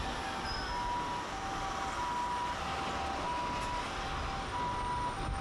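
A two-tone hi-lo emergency-vehicle siren, switching between a high and a lower note about every half second, over a steady low rumble that swells near the end.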